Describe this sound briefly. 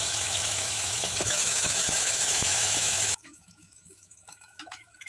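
Loud sizzling hiss from a metal pot on the stove, in several stretches that each fade a little.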